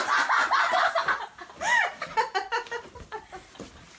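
Girls laughing, loudest in the first second and a half, with a high squeal that rises and falls about two seconds in, then quieter giggles.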